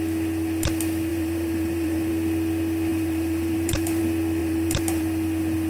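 Computer mouse button clicked three times, each a sharp press followed by a fainter release click, over a steady low electrical hum.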